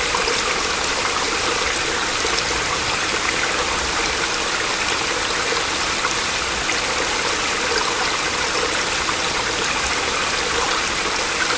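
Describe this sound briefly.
Small mountain stream flowing steadily, an even rush of running water with no break or change.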